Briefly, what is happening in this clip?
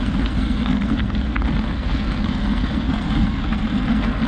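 Steady wind noise rushing and rumbling over the microphone while moving along.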